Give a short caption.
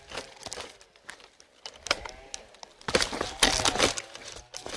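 Footsteps crunching over stony grass and a dirt path, with irregular crackles and clicks of clothing and gear rubbing close to the microphone.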